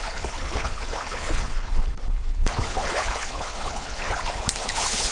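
Wind rumbling on the microphone over river water lapping at the bank.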